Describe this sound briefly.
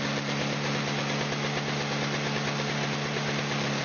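Toro CCR 2450 snowblower's small two-stroke engine running and smoking.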